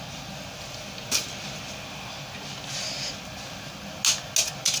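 Kitchen knife blade tapping an eggshell to crack it: one light tap about a second in, then three sharp taps in quick succession near the end.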